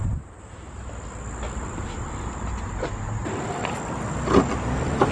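Outdoor ambience with a steady high insect drone, with a few short clicks near the end as a hand holding a jingling key ring pulls a Chevrolet Camaro's door handle.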